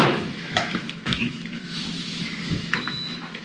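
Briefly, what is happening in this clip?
Kitchen handling knocks: a plastic milk jug set down on a wooden counter and the lid fitted onto a milk frother, a few separate clunks and clicks.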